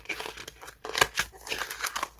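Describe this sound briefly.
Paper stationery and clear plastic packaging handled by hand.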